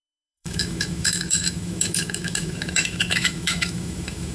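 Light metallic clicks and clinks of stainless steel valve parts being handled as bolts are threaded into a butterfly valve body by hand. The irregular ticks start about half a second in and last about three seconds before thinning out.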